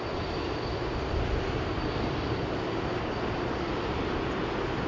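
Airbus A380's four Rolls-Royce Trent 970 turbofans running at low thrust as the jet taxis, a steady rumbling rush with a thin high whine that fades out about halfway through.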